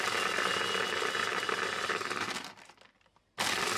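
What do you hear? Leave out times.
Small personal blender crushing ice with dragon fruit and yogurt: the motor runs with a rattling, crunching roar and a thin whine.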